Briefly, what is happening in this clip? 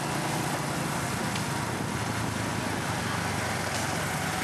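Small motorcycle engine running at low road speed in slow traffic, a steady drone whose pitch rises and falls with the throttle, over the hum of surrounding street traffic.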